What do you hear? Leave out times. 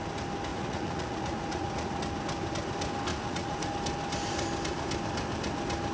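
Heritage diesel-hauled train running steadily, with a steady high whine throughout.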